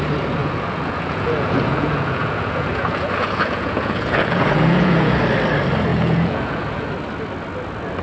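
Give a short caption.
Engines of World War II-era army jeeps and trucks running on a street.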